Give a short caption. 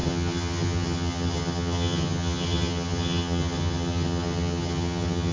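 Steady low rumble and hiss of a roadside food stall beside traffic.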